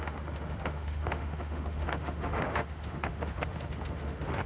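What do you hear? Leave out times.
Wind buffeting the microphone: a heavy, steady low rumble with irregular crackling gusts.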